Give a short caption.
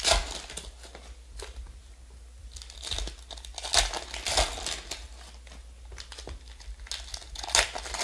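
Foil trading-card packs being torn open by hand: repeated short, sharp rips and crinkling of the wrappers, with rustling handling between the clusters of tears.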